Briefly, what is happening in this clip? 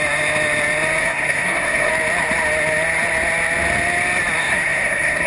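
Racing go-kart engine heard from on board at race pace, its pitch climbing on the straights and dropping under braking for the corners, over and over.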